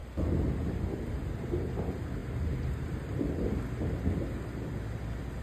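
Thunder breaking suddenly about half a second in and rolling on in a deep, swelling rumble, over the steady hiss of heavy rain.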